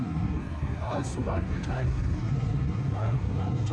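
A person speaking in short phrases over a steady low rumble of street traffic.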